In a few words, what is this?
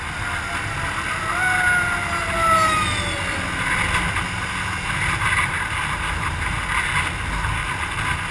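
road noise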